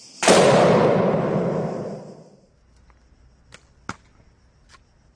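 A single gunshot: a sharp, loud crack about half a second in whose echo fades over about two seconds. Later come a few faint, sharp clicks as a bow is shot.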